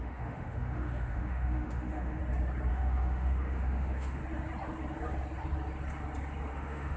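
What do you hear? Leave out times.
Low, steady engine rumble of a vehicle heard from inside its cab while it moves slowly in traffic, swelling a little at times, with a few faint clicks.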